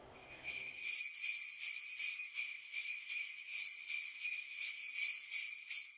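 Sleigh bells shaken in a steady rhythm, about two shakes a second, for several seconds. They fade out just before the end.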